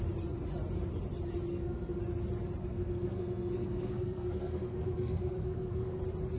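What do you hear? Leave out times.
A 1998 Mercedes-Benz O405N2 city bus with a ZF Ecomat 5HP automatic gearbox driving along, heard from inside the passenger cabin: a low engine rumble under a steady drivetrain whine that slowly climbs in pitch as the bus picks up speed.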